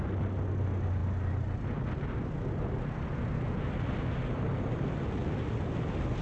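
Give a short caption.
Kawasaki Ninja 400's parallel-twin engine running as the motorcycle rides along, under a steady rush of wind on the microphone.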